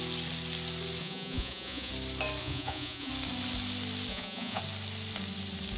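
Chopped onions and leek sizzling in oil in a Lodge cast iron chicken fryer, stirred with a wooden spoon, with a few light taps of the spoon against the pan.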